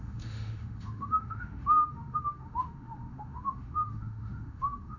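A man whistling an idle tune of short notes that rise and fall, over a low steady hum.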